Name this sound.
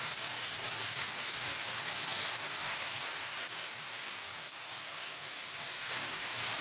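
rain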